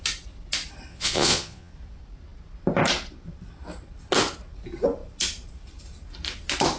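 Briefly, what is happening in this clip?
Mahjong tiles clacking on the tabletop as players draw and discard.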